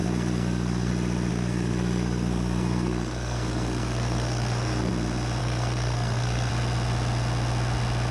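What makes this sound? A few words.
diesel generator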